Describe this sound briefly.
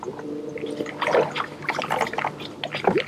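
Small Pop-R P50 topwater popper retrieved fast across the water surface: irregular splashy, gurgling pops of water, one after another.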